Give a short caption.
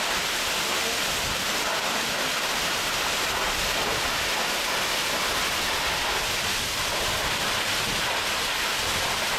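A tall waterfall pouring down a rock face into a pool below: a steady, even rush of falling water.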